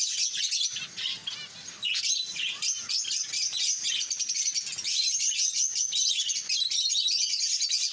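A flock of caged budgerigars chirping and chattering, a dense, continuous twittering of many overlapping quick high calls.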